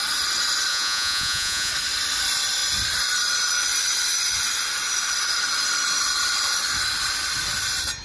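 Loud, steady hissing of a compressed-air jet blowing dust and debris off a concrete pile head; it cuts off suddenly near the end.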